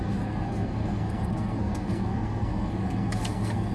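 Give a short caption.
Steady low hum of a parked car idling, heard from inside the cabin, with a few faint clicks from eating and handling the sandwich.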